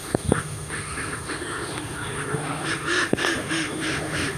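A flock of birds calling, many short calls overlapping, with a few sharp clicks, the loudest about three seconds in.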